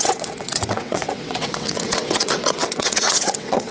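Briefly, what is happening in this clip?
Plastic shrink wrap and card packaging crinkling and tearing as a sealed trading-card box and its pack are unwrapped by hand, with many small clicks and crackles.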